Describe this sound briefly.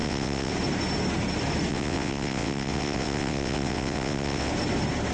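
RM900 high-output ballast cleaning machine running on the track: a loud, steady, dense machine noise that goes on without a break.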